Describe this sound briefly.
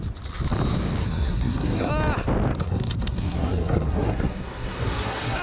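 Strong wind buffeting the microphone over a steady rush of surf, with a few brief high-pitched rasping bursts.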